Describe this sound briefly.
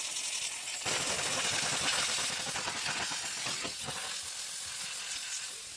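A steam cleaner jet hissing steadily as steam is blasted onto an air fryer's heating element and fan cover.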